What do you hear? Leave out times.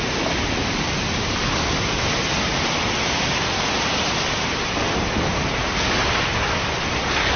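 Steady heavy rain hissing.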